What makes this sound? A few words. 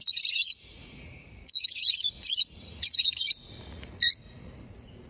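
lovebird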